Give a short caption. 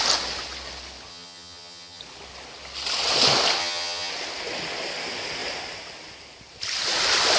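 Small waves breaking and washing up a sandy beach, each one swelling to a hiss and fading away.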